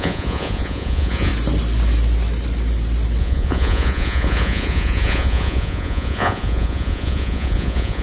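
Beef pieces with onions and spices sizzling in hot oil in a metal karahi while a spatula stirs them, scraping and knocking against the pan a few times. This is the meat frying in its spice base, the koshano stage of a beef curry.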